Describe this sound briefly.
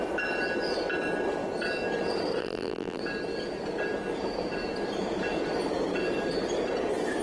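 GO Transit bilevel commuter train rolling past, its steel wheels making a steady rolling rumble on the rails.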